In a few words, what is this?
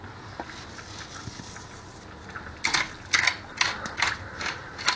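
cooking pot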